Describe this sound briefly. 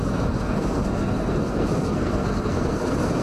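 Steady drone of a semi truck running at highway speed, heard from inside the cab: the hum of its 625 hp Caterpillar diesel engine mixed with road and tyre noise.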